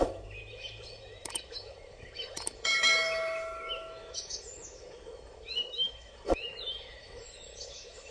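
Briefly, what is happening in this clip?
Small birds chirping and calling throughout.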